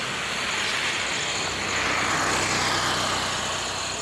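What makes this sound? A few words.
vehicle engine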